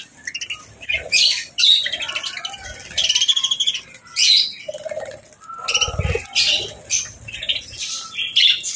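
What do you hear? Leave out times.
A flock of budgerigars chattering and chirping in dense, rapid warbling.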